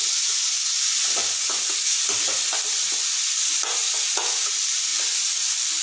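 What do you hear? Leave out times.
Chopped onions and tomatoes sizzling in hot oil in a pan, with a spatula scraping against the pan in short, irregular strokes as the mixture is stirred.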